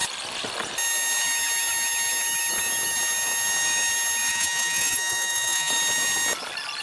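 A steady, high-pitched buzzing tone with many overtones, dropping out briefly just after the start and again near the end.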